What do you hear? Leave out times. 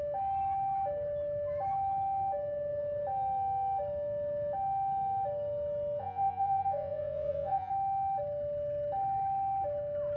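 Railway level-crossing warning alarm sounding a steady two-tone chime.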